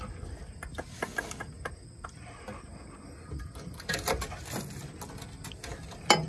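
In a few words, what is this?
angle grinder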